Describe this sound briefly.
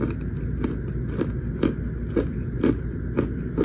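Dry crunching of compressed cornstarch chunks, chalky and crisp.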